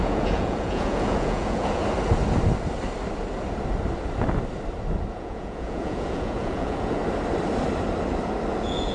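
Kawasaki R62 subway train pulling into an underground station: a steady loud rumble of the cars and wheels running over the rails, with a high metallic squeal setting in near the end.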